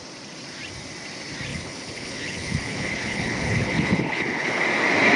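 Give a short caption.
A Shinkansen bullet train passing at speed.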